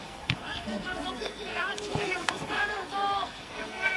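Players' voices calling out over a football pitch in short, high shouts, with a few sharp thuds of the football being kicked.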